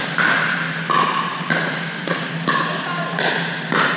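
Pickleball rally: a run of sharp pops from paddles striking the hollow plastic ball and the ball bouncing on the hard court, about seven in four seconds, each echoing briefly in the gym.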